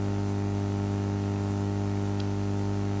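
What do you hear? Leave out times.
Steady electrical hum with a stack of evenly spaced overtones over constant hiss: mains hum and noise picked up in the narration microphone's recording chain, with a couple of faint clicks.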